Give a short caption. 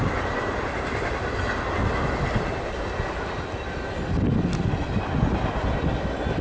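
CSX double-stack intermodal train's well cars rolling past, with a steady noise of steel wheels running on the rails.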